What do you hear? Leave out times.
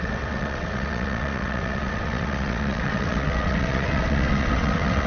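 KiwiRail DL-class diesel-electric locomotive leading a freight train.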